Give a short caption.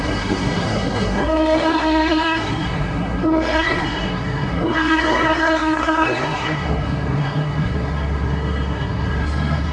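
Locomotive air horn of a train moving away, sounding in separate blasts.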